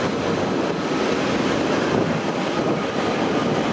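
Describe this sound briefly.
DB Class 442 (Bombardier Talent 2) electric multiple unit running into the station, a steady rumble of wheels on rail.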